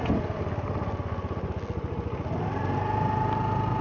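Motorcycle engine running while riding, its pitch falling soon after the start and rising again from about halfway through.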